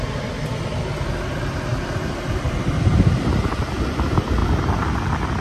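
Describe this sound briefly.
Steady hum and air rush inside the cabin of a parked 2021 Audi SQ5, from its climate-control fan running with the car switched on.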